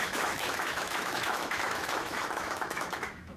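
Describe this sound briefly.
Audience applauding.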